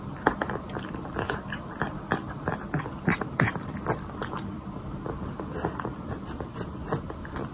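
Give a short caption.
Cat eating from a ceramic bowl.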